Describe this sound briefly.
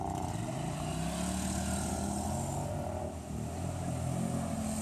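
ATV engines running and revving as quads wade through a flooded creek.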